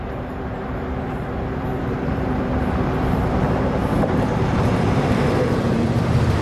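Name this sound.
locomotive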